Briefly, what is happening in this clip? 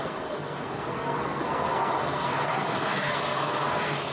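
Slow city traffic heard from inside a car: the running engines of nearby cars, trucks and buses.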